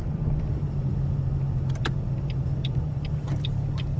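Car cabin noise while driving slowly: a steady low engine and road hum, with a few light clicks from about halfway on.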